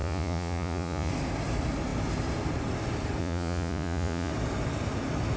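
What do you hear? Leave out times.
John Deere X9 1000 combine harvester running under load while cutting a standing crop: a loud, steady machine noise that holds even throughout.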